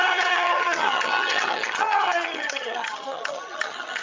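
Several young male voices shouting and calling across an outdoor football pitch, overlapping, with repeated high calls that fall in pitch.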